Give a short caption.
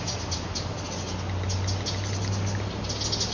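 Outdoor ambience: a steady, rapid high-pitched pulsing of insects, with short bird chirps now and then.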